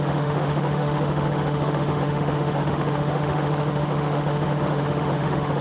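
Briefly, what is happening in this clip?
The quadcopter's four Multistar 2212 920kv brushless motors spinning 10x4.5 propellers, heard as a loud, steady drone with a strong low hum while it hovers. It is picked up by a camera bolted to the frame, so the motors and props are close and dominate the sound.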